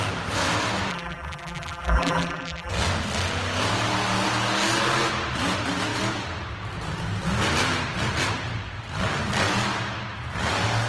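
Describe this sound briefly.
Monster truck engine revving hard in repeated surges, rising and falling with the throttle as the truck wheelies and drives around the dirt floor.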